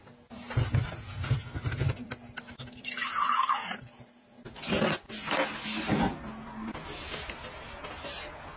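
Refrigerator door opening with a few knocks, then a drink dispenser's tap pouring liquid into a glass for about a second, followed by three sharp clicks or knocks and a steady low hum.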